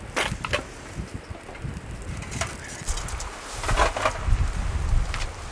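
Wood campfire crackling, with scattered sharp snaps and pops and a longer crackle about three and a half seconds in, over a low rumble in the second half.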